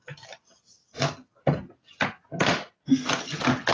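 A string of short knocks and taps as small makeup items and their cases are picked up and put down, coming closer together near the end.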